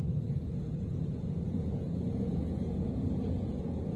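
Steady low rumble of an S-Bahn commuter train running at speed, heard from inside the carriage.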